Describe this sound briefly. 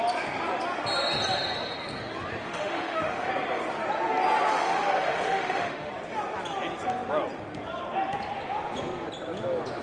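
Live gym sound of a basketball game: a basketball bouncing on the hardwood court and a crowd of spectators talking in the echoing hall.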